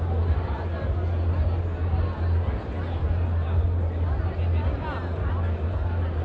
cologne, apostelnstrasse, gloria, konzertbesucher - koeln, apostelnstrasse, gloria, konzertbesucher
aufkochende publikumshysterie vor konzertbeginn anlaäslich der c/o pop 2008
soundmap nrw:
social ambiences, topographic field recordings